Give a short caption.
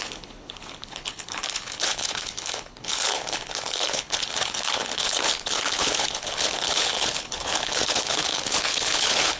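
Clear plastic wrap and small plastic bags of diamond-painting drills crinkling as a taped bundle is unwrapped by hand and the bags are handled.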